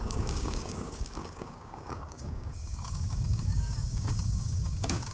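Nissan Leaf rolling along a rough dirt path with its doors off: a low rumble of tyres over the ground with irregular knocks and rattles, and no engine note. A steady high hiss comes in about halfway.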